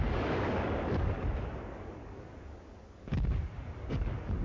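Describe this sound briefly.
Heavy artillery fire: a long series of cannon shots and shell bursts, each a sudden blast trailing off into a rumble.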